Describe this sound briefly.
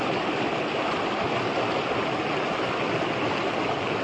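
A rocky stream rushing steadily over stones and small cascades.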